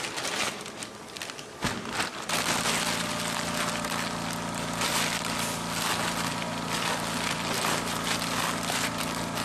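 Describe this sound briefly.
Clear plastic bag of kimchi crinkling and rustling as gloved hands twist and knot it shut, with packing rustles and light knocks.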